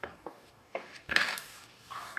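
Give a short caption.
Plastic parts of a flat-pack office chair being handled and set down on a hard floor, giving scattered knocks and clicks.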